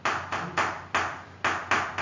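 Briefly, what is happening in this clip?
Chalk writing on a chalkboard.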